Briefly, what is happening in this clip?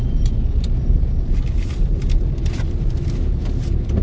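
Steady low rumble of a car on the move, heard from inside the cabin, with a few faint ticks here and there.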